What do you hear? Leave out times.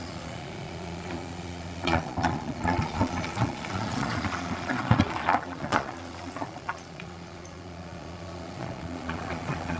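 Hydraulic excavator's diesel engine running steadily.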